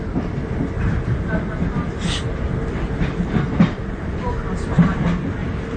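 Running noise of a train heard from inside the passenger carriage: a steady low rumble with scattered clicks and knocks from the wheels on the rails, and one sharper knock about five seconds in.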